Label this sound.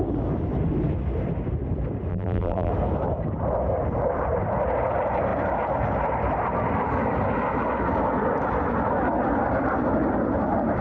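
jet aircraft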